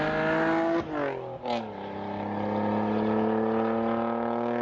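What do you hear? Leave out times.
Car engine accelerating hard, its pitch climbing.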